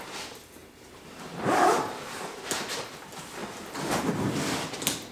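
Rustling and rummaging in a soft duffel bag, with a louder rustle about one and a half seconds in and a few light clicks near the end.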